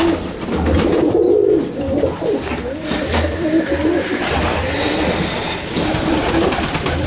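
Several fancy pigeons cooing, their low, warbling coos overlapping, with a few faint clicks.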